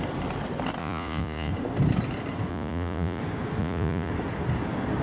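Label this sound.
traffic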